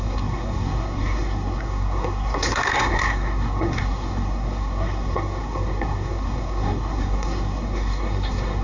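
Slurping as small cooked snails are sucked off a skewer and out of their shells: one loud slurp about two and a half seconds in, then faint wet smacks and clicks over a steady low hum.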